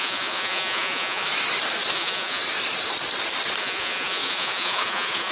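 A fishing lure and its hooks being handled: a quick run of light, sharp clicks and rattles in the middle, over a steady outdoor hiss that swells every second or two.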